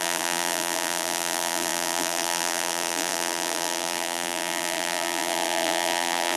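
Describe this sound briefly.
Vacuum cleaner running with a steady whine, sucking loose model railway ballast through a hose and a 3D-printed ballast-vacuum nozzle drawn along the track edge.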